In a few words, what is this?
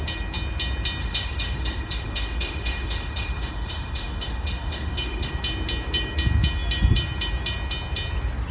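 crossing bell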